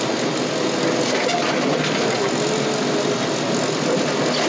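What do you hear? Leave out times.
Wheel loader's diesel engine running inside the cab.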